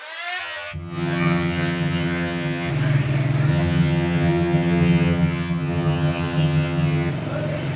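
Piston air compressor running: a steady, low, rapidly pulsing motor-and-pump sound that starts abruptly about half a second in.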